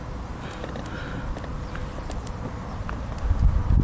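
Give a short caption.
Manual wheelchair being pushed uphill over pavement.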